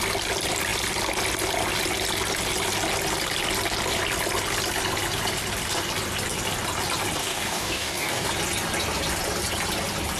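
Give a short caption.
Tiered bowl cascade fountain running: water trickling and splashing steadily from bowl to bowl and into the basin at the foot.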